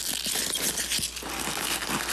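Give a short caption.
Rustling and crinkling of a black nylon-mesh bag and its white packing paper as they are handled.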